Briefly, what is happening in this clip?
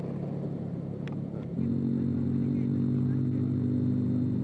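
Off-road racing buggy engines running hard on a dirt special stage. Their note swells.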